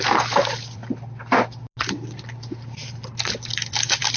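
Foil trading-card pack wrappers crinkling as they are handled and worked open: a short rustle at the start, another about one and a half seconds in, then a quickening run of crackles near the end.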